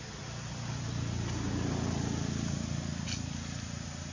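A motor vehicle passing by: a low engine-and-road rumble that swells to a peak about two seconds in, then fades.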